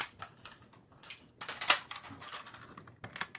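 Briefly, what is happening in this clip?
Spring-powered Nerf Longshot, fitted with Jet Blaster Omni Kit parts, being primed and fired: a series of sharp plastic clacks from the bolt and the spring plunger.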